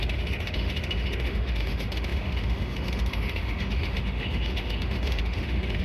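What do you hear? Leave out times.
Steady low engine rumble with no breaks or sudden changes.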